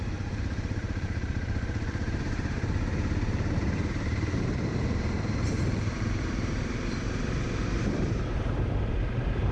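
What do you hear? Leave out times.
Honda CRF motorcycle engine running while riding.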